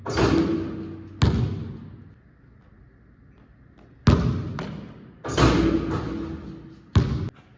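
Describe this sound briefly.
A basketball bouncing and thudding on a hardwood gym floor during dunk attempts.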